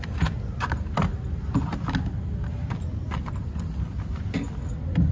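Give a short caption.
Plastic wrap crinkling and rustling as it is snipped with scissors and pulled off a box of oil pastels, with many sharp clicks and taps.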